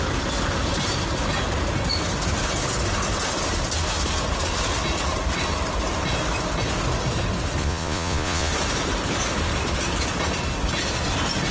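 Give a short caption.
Freight train tank cars rolling past, their wheels clacking irregularly over the rails over a steady low rumble.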